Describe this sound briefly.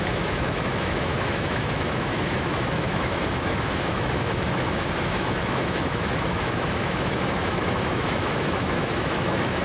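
Steady, unbroken road and engine noise of a car driving, heard from inside the cabin.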